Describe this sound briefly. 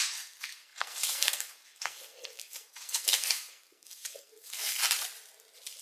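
Clear plastic bag wrapped around a plant's pot crinkling in short, irregular bursts as it is handled.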